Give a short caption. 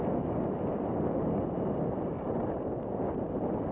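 Wind rushing over an action camera's microphone as a mountain bike rides down a dirt singletrack, with the rumble of the tyres on the trail, growing steadily louder as the bike picks up speed.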